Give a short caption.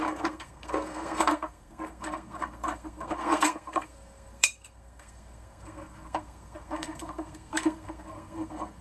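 An old screw-in water heater heating element, crusted with mineral scale, being unscrewed from the tank with an element wrench. Its threads scrape and rasp in repeated bursts with short pauses as the wrench turns, with a few sharp metal clicks.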